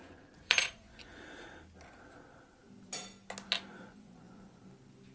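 Small metal parts clinking as a knife pocket clip and a screwdriver are handled against the knife: one sharp clink about half a second in, then three quick clinks a little past the middle.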